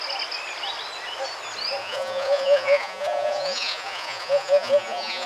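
Birds calling in a mixed chorus of chirps and whistles, with a low three-note call repeating about every two seconds.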